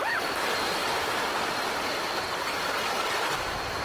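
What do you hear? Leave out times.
Sea waves washing steadily against the shore, a continuous rushing wash.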